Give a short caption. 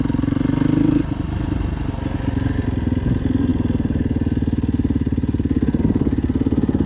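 Yamaha dirt bike engine under way, revving up and backing off as the rider accelerates and shifts.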